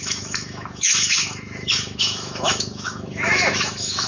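Dry leaf litter crackling irregularly under a walking macaque's feet, the loudest crunch about a second in. A short arching squeak about three and a half seconds in is typical of a young macaque's call.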